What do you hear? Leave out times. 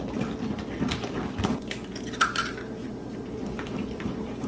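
Silicone spatula working butter and sugar in a glass mixing bowl: soft squishing strokes with irregular clinks and scrapes against the glass, over a faint steady hum.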